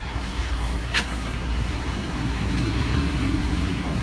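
Street traffic: a steady low rumble of road vehicles, with a passing engine's hum from about halfway through and a brief hiss about a second in.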